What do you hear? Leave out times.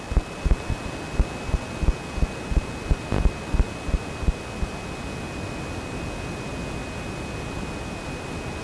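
Analog FPV video receiver static with no signal from the drone's transmitter.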